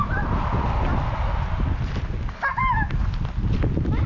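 Two short honking calls, a brief one just after the start and a longer one rising and falling near three seconds in, over a steady low rumble.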